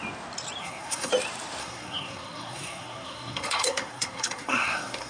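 Small metal clicks and clinks of a rocker arm and hand tool being fitted over the valve springs in the head of a Honda GC190 engine, starting about three and a half seconds in, with a short scrape and a last sharp click near the end.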